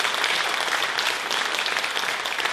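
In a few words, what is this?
applause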